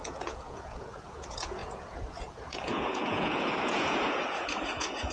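Food frying in hot oil in a pan: scattered crackles and pops, then a steady sizzle comes up about halfway through with the crackling still over it.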